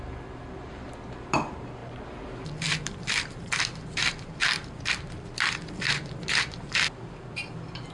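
Pepper salt being seasoned onto a bowl of porridge: about a dozen short, crisp rasping strokes, two to three a second, stopping a little after six and a half seconds in. A single clink sounds a little before one and a half seconds in.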